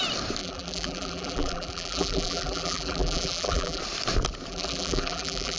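Rushing water as an inflatable tube is towed at speed through a motorboat's wake, with the tube thudding on the waves about six times, loudest about four and a half seconds in.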